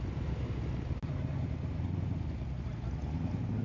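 Car engines running with a deep, steady rumble, broken by a sudden gap about a second in; after the gap a single car's engine note swells a little near the end as it drives in.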